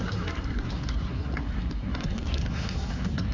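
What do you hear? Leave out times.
Swimming pool water trickling and lapping, with many small splashes and a steady low rumble underneath.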